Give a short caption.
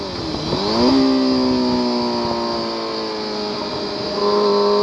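Sport motorcycle engine running hard, heard from on the bike.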